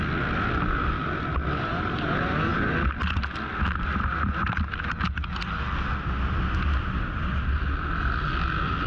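Two-stroke KTM 150 XC-W dirt bike engine running hard under race load, its pitch rising and falling with the throttle, heard from the rider's helmet camera with wind on the microphone and other dirt bikes close by. A few sharp knocks come about two and a half to four and a half seconds in as the engine note briefly drops.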